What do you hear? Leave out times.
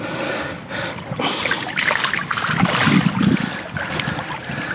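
Shallow river water lapping and trickling at a sandy shore, with scattered small clicks and knocks and a couple of low rumbles.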